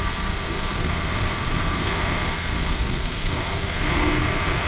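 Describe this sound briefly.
Turbocharged 1.8-litre 20-valve four-cylinder engine of an Audi Quattro drag car, heard from inside the cabin, idling with uneven, wandering revs.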